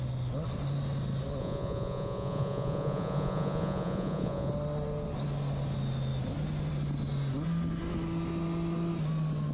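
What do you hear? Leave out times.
Triumph Street Triple S 660 inline-three with an SC-Project exhaust, ridden under acceleration: the engine note climbs in pitch in several runs, each broken off by an upshift and picking up again lower.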